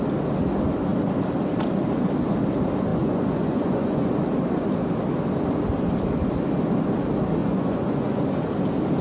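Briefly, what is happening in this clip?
Steady, even background hiss.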